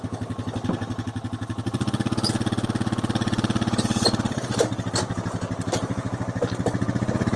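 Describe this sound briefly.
A vehicle engine running, its pitch and loudness rising and falling several times as it pulls.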